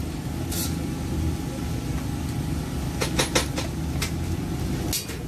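Busy street-market ambience: a steady low rumble with a few sharp clicks and clatters, several in quick succession about three seconds in.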